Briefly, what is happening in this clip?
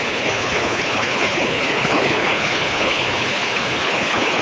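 Muddy river floodwater rushing and churning against a concrete embankment edge: a steady, unbroken rush of water.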